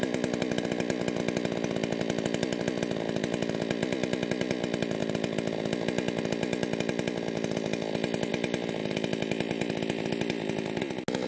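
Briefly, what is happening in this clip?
New Oxford OXSW5800 two-stroke gasoline chainsaw running with no load while it warms up on its first start.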